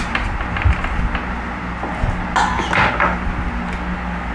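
Small screws being set into the plastic underside of a router case as the case is handled: light clicks and taps, with a short creaking scrape of plastic about two and a half seconds in.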